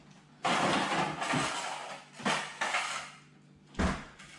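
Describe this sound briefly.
Glassware and kitchen utensils clinking and knocking: a dozen or so separate clinks and knocks.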